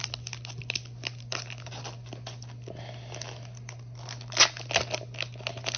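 Foil booster-pack wrapper of Pokémon trading cards crinkling and tearing as it is pulled open by hand: a run of crackles, with a loud rip a little under four and a half seconds in.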